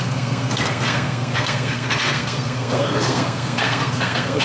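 Metal spatula scraping and clanking against a wok while noodles are stir-fried, about six irregular strokes, over a steady low hum.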